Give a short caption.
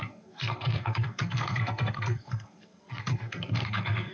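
Computer keyboard typing in quick runs of keystrokes, broken by short pauses.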